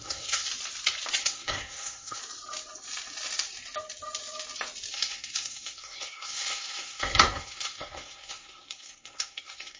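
An egg sizzling and crackling in oil in a ceramic-coated frying pan, with a wooden spatula scraping under it as it is turned. There is a dull knock about one and a half seconds in and a louder one past the middle.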